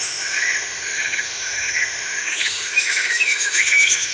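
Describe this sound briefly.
Rainforest ambience: many birds chirping and calling in quick repeated phrases over a steady high insect drone.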